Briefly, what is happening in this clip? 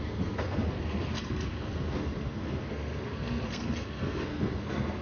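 Tank cars of a freight train rolling past: a steady rumble of steel wheels on rail, broken by irregular clicks and clacks as the wheels cross rail joints.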